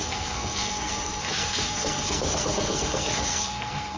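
Steel back of a WoodRiver 4½ smoothing plane blade rubbed back and forth on fine micron-grade PSA abrasive paper: a quiet, steady scratchy rubbing as the back is flattened and polished.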